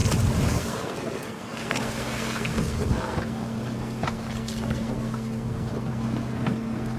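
A boat's engine running with a steady low hum, under water splashing and wind on the microphone; the splashing is loudest about half a second in.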